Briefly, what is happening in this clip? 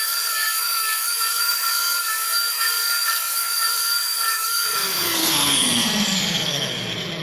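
Electric drill motor spinning an abrasive disc while a steel file is ground against it: a dense grinding hiss over the motor's steady whine.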